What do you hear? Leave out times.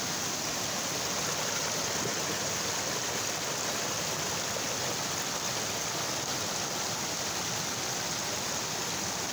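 Spring-fed mountain stream rushing and splashing steadily down over rocks. The flow is swollen and strong from monsoon rain.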